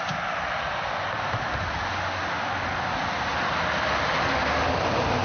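A car driving by on a road, its tyre noise growing steadily louder, with a low engine hum coming in near the end.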